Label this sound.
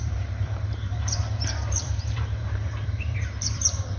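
bird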